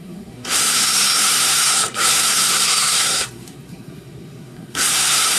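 Ryobi cordless drill running in short bursts as the next-size bit opens up pre-drilled 3/32-inch holes in a woven basket's side, its motor whine rising as it spins up and falling as it stops. It runs for about three seconds with a brief break, stops, and starts again about four and a half seconds in.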